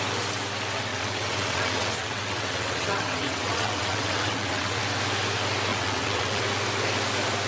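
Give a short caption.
Steady rush of water churning into a large aquarium holding tank, with a low steady hum from the tank's pumps underneath.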